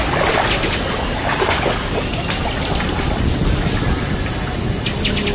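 Rainforest ambience: a steady high-pitched drone of insects over trickling water.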